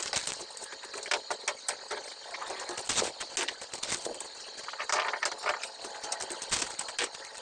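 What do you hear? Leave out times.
Loose bricks and stones clacking and scraping against each other as they are picked up and stacked by hand, in many irregular sharp knocks.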